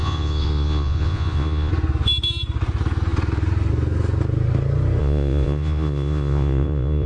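Yamaha MT-15's single-cylinder engine running under way, its pulsing note climbing in pitch as the bike accelerates from about four seconds in. A short horn beep sounds about two and a half seconds in.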